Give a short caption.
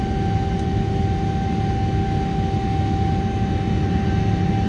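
General Electric GE90-115B turbofan on a Boeing 777-300ER at high climb thrust, heard inside the cabin.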